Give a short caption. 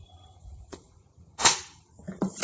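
Maida flour being tipped into a stainless steel bowl: a few sharp taps and clicks with soft rustling between them.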